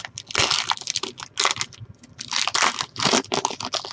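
Wrapper of a 2015-16 Panini Preferred basketball card pack being torn open and crinkled by hand, in short bursts of rustling, with a sharp click about half a second in.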